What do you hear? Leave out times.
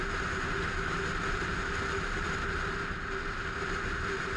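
Motorcycle riding at highway speed.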